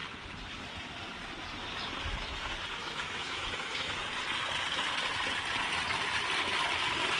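Steady rushing outdoor noise without distinct events, growing slightly louder toward the end, with an uneven low rumble underneath.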